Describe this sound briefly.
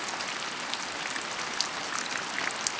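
Steady rain pattering, a dense hiss full of small drop ticks.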